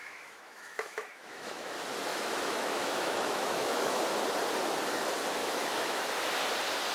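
Surf breaking on a sandy beach, a steady rush that swells in about one and a half seconds in and then holds. A few short bird calls come before it and again near the end.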